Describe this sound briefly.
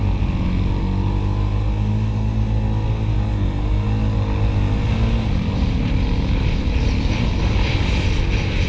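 Dirt bike engine running hard under the rider, its pitch rising and falling as the throttle opens and eases over the dune.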